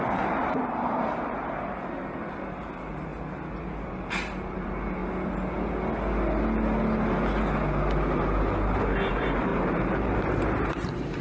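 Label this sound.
screwdriver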